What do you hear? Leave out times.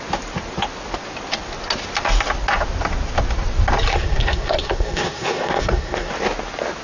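Scattered light clicks and taps of hands and a small tool working on a chainsaw on a wooden workbench; the saw's engine is not running.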